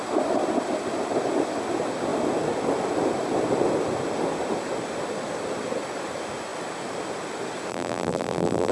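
Rolling thunder rumbling over a steady rushing noise, swelling just after the start and again near the end.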